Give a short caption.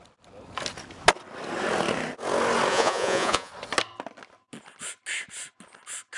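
Skateboard on concrete.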